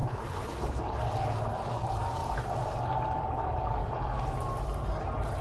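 Puris deep-frying in hot oil, sizzling and bubbling as a slotted spoon presses and bastes them. The sizzle eases somewhat near the end, over a steady low hum.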